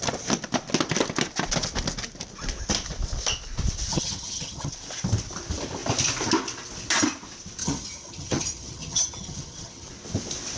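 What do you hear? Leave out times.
Firefighters hurriedly pulling on turnout gear: heavy coats and bunker pants rustling, with many sharp knocks and clicks from boots and gear.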